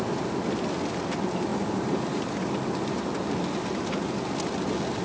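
Steady road noise inside a moving Volvo car's cabin: a low, even rumble of tyres on a wet road and the drivetrain.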